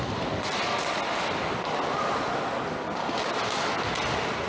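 Ice hockey game play in a rink: a steady din of arena and on-ice noise with a few sharp clacks scattered through it.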